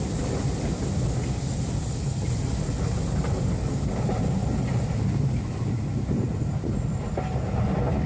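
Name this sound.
steam train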